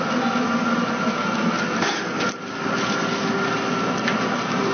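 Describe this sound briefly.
Automatic greenhouse tray seeder running with its conveyor feeding trays through: a steady mechanical clatter over a motor hum.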